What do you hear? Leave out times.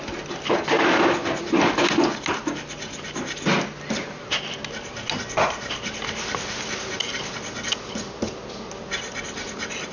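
A metal scratcher coin scraping the coating off a paper lottery scratch-off ticket in quick repeated strokes.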